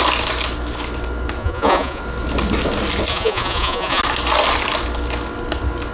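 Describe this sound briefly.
Foil-wrapped trading card packs and their cardboard box crinkling and rustling as gloved hands handle them, with a few sharp taps and clicks.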